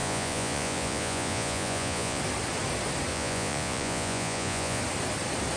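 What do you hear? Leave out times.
Cascades of a small rocky brook, white water tumbling over ledges close by.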